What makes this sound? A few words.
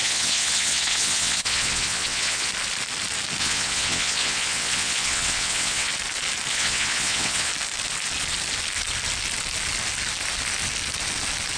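sizzling meat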